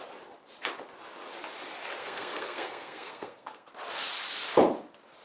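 Vinyl sheet flooring rustling and swishing as it is dragged and unrolled across the floor, with two louder swishes near the end and a sharp thump about four and a half seconds in.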